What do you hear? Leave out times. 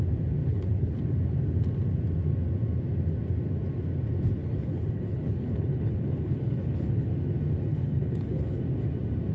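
Jet airliner's engines at takeoff power, heard from inside the cabin during the takeoff roll: a loud, steady deep rumble with a few faint whining tones above it.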